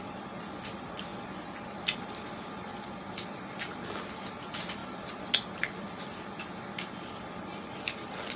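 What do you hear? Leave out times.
Close-miked eating sounds: a person chewing pork sisig and rice eaten by hand, with scattered sharp wet mouth clicks and smacks over a steady background hiss.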